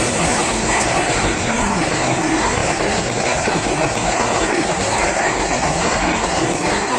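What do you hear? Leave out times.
Passenger train hauled by twin Alco WDM3D diesel locomotives passing close at speed.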